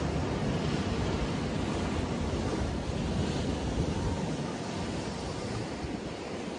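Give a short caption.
Rough sea surf breaking and washing over rocks along the shore: a continuous rushing noise with a heavy low rumble that swells and eases a little.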